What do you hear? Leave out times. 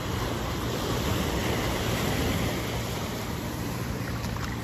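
Sea surf washing onto a sandy beach.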